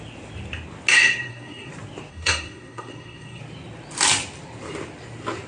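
Metal spoon clinking and scraping against a ceramic plate while eating: a few sharp clinks, the loudest with a short ring about a second in, and fainter taps toward the end.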